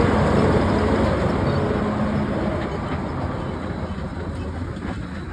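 A big articulated Kirovets farm tractor's diesel engine going past close by, then its trailers loaded with seed drills rattling and rumbling over gravel, the noise fading as the convoy moves away.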